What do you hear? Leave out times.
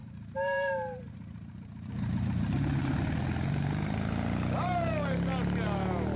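Steam whistle on a steam-powered Jeep blowing a run of short toots, each sliding in pitch as it opens and closes, with the hiss of escaping steam between blasts.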